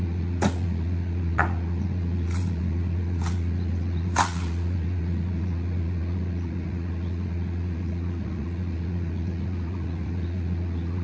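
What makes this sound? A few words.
footsteps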